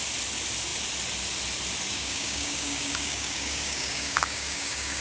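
Steady outdoor rushing hiss with a low rumble under it; a faint hum joins about halfway through, and there is one short click about four seconds in.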